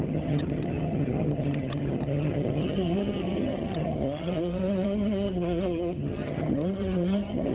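Motocross bike engine, heard from the rider's helmet, running hard with the revs swinging up and down through the corners over heavy wind rush on the microphone. About two-thirds of the way in the revs drop briefly, then climb again.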